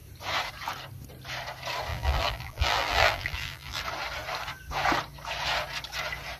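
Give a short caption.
Muddy water sloshing and splashing in a metal basin as hands work through it, with wet mud squelching, in irregular bursts.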